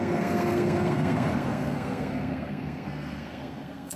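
A fire engine driving past, its engine and road noise loudest about a second in and then slowly fading away.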